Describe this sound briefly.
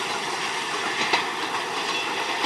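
Tokyu 7000-series electric train running away along the track, its wheels clicking over rail joints as the sound slowly fades with distance.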